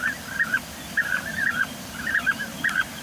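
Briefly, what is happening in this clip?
European bee-eaters calling.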